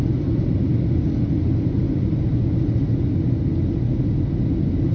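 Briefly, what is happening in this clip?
Steady low rumble of an airliner's engines and cabin noise heard from inside the passenger cabin.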